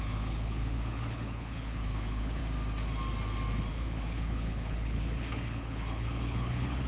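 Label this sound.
excavator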